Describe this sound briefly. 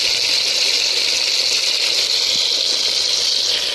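Chunks of meat sizzling in hot oil in a metal cooking pot, with knocks and clinks as they are stirred against the pot.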